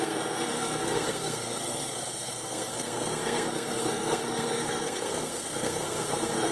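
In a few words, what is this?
bench grinder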